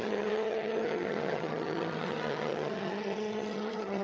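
Peugeot 208 rally car's engine revving hard, the note rising and falling as it is driven through tight corners, easing to a steadier lower note around three seconds in.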